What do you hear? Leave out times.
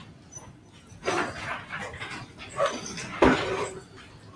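Room bustle as people come in and move about.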